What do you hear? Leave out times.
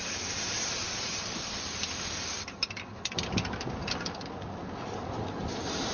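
Aerosol spray-paint can spraying paint onto a car's exhaust pipe in three long, steady hisses.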